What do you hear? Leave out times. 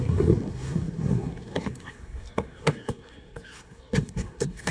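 A bunch of keys jangling and scraping as they are used to slit the packing tape on a cardboard box, with the tape and cardboard rustling.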